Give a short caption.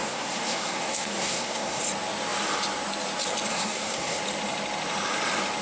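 Cotton cord being handled and knotted with a small metal tool on a tabletop: faint rustling and scattered light clicks.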